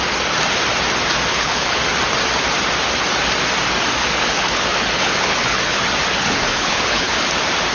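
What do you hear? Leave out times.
Rain storm: steady falling rain, an even hiss without a break.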